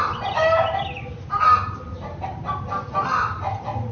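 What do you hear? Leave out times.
Chickens clucking.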